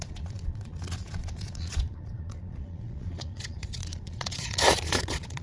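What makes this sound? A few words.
card pack wrapper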